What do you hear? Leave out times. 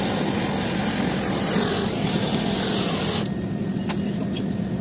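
Steady drone of running machinery with a constant low hum.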